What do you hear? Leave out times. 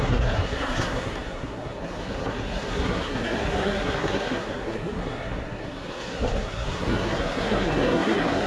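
Sea waves breaking and washing on the shore.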